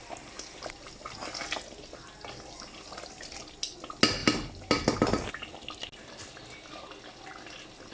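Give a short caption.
Palak chicken curry simmering and bubbling in a pot on a gas burner, with scattered clacks and knocks of a utensil against the pot.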